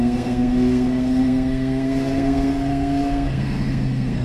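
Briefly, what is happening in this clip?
Triumph Street Triple 675R's 675 cc inline-three engine running at steady mid revs under way.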